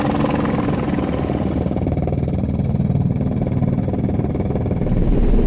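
Helicopter carrying an underslung lime-spreading hopper flies overhead, its rotors making a steady, rapid chop over a low engine hum. About five seconds in it gets clearly louder and deeper.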